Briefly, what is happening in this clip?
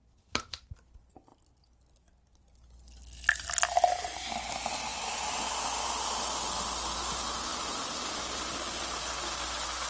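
Cola poured from a plastic Pepsi bottle into a glass.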